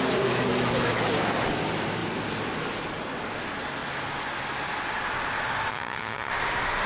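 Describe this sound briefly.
CASA C-295M's twin Pratt & Whitney PW127G turboprops passing low overhead on landing approach: the propeller drone drops in pitch as the aircraft goes over, fades a little.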